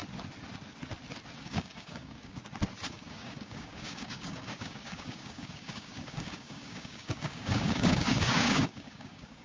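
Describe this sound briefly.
Rushing water of a canyon waterfall sliding down rock, with crackling wind noise on the microphone.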